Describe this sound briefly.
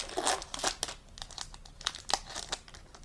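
Foil trading-card pack wrapper being torn open and crinkled in the hands as the cards are slid out.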